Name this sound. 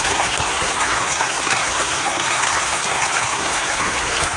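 creek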